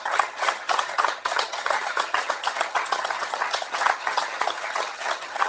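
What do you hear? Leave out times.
Audience applauding, many hands clapping steadily without a break.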